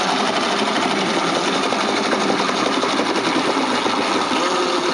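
A giant bristlebot's motor spinning an off-centre weight, shaking the wooden frame on its bristles with a loud, steady, rapid rattle.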